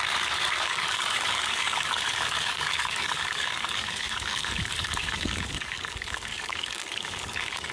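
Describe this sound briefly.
Battered whiting fillets deep-frying in a pot of hot oil.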